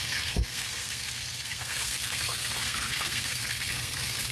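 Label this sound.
deep frying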